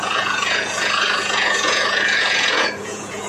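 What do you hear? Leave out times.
Borewell drilling rig running: a steady engine hum under loud, harsh rattling noise.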